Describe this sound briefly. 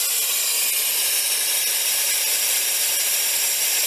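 Compressed air hissing steadily out of a Benjamin Bulldog .357 PCP air rifle through a loosened Allen screw by the fill port, draining the gun's air reservoir.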